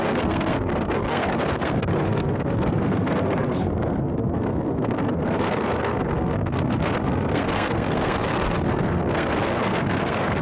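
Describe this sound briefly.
Wind blowing hard across a phone's microphone on an exposed hilltop: a loud, steady rushing noise without let-up.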